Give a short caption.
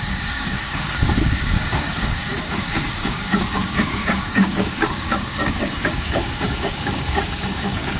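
Narrow-gauge saddle-tank steam locomotive Elidir hissing steam steadily as it runs past with its carriages, its wheels clicking over the rail joints.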